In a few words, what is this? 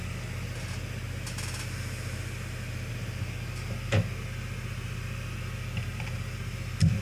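fan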